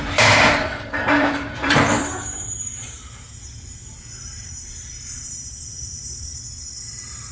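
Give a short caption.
An old 75-gallon gas water heater's steel tank being rocked and walked across its platform by hand.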